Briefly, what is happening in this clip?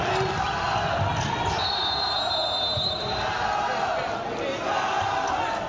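Futsal play on an indoor hard court: the ball being kicked and bouncing, shoes squeaking, and players shouting to one another.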